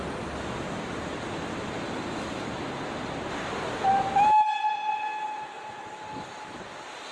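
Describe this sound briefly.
Steady rushing noise.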